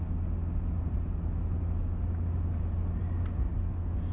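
Steady low drone of a pickup truck's engine and road noise, heard from inside the cab while driving.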